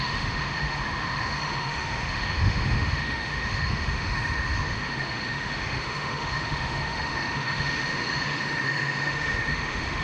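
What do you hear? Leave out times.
Dassault Mirage 2000-5's jet engine running at taxi power: a steady high whine over a low rumble.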